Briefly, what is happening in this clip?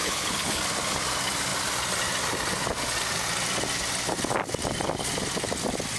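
Hefty-G cultivating tractor's engine running while its front-mounted propane flame weeder burns on high power, a steady roar.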